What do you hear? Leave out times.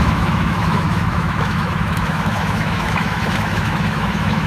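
Muddy floodwater rushing in a rain-swollen canal, with the engine drone of a dump truck and other heavy traffic passing on the road.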